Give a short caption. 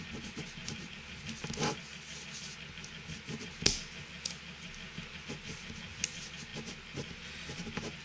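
A few scattered sharp clicks and taps over a steady low hiss.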